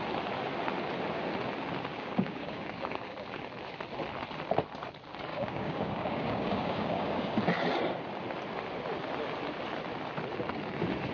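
Steady wash of small surf breaking and running up a sandy beach in the rain, with splashes of feet wading through the shallows.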